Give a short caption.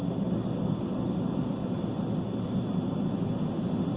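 Steady low rumble of idling vehicle engines, heard from inside a parked car.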